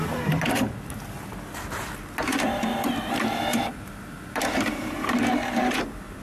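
Akai GX-R60EX cassette deck: playback stops about half a second in. Then the deck's mechanism whirs twice, each time for about a second and a half, as the cassette door opens and then closes.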